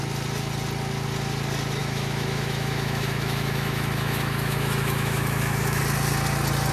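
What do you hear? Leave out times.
Petrol-engined cylinder (reel) mower running steadily while being pushed along the pitch, growing louder as it comes closer.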